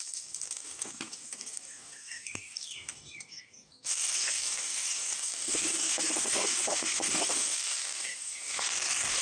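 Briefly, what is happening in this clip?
Tempering seeds and dal frying in hot oil in a kadai.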